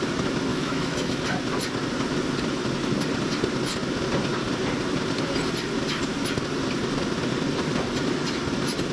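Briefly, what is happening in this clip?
Dairy milking shed machinery running steadily during milking.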